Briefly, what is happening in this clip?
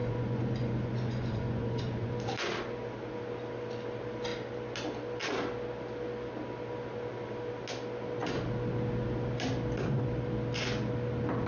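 Stick arc welder running a bead where a steel post meets a steel beam.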